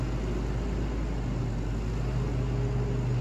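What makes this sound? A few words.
wheel loader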